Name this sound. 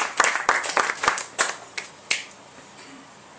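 applause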